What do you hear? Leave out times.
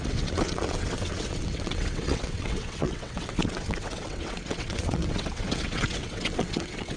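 Mountain bike riding down a rocky, loose-gravel singletrack: tyres crunching over stones and the bike rattling with frequent clicks and knocks, over a steady rumble of wind on the microphone.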